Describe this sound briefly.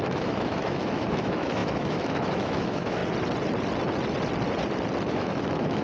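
Steady, loud wind rush over the microphone while riding a Honda Click 125 scooter, with the scooter's engine and road noise blended underneath. It stays unchanged throughout.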